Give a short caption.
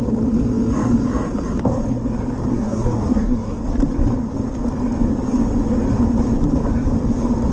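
Cyclocross bike ridden over dirt and sand: a steady rumble of tyres and wind with occasional rattling knocks from bumps.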